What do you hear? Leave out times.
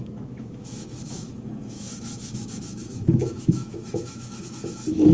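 Damp cloth rubbing over the chalk-painted surface of a watering can, washing off a water-based inkjet image transfer. The rubbing is steady and soft, with a few short louder knocks.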